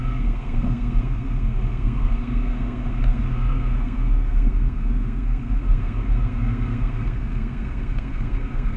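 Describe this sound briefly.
Steady low rumble of a car being driven, heard from a camera mounted on its hood: engine, tyre and wind noise.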